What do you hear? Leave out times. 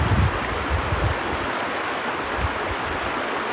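Steady rush of a shallow river running over stones through a riffle.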